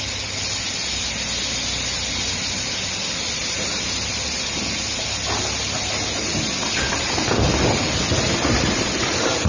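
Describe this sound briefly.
Iron ore sliding out of a tipping haul truck's dump body into a crusher hopper.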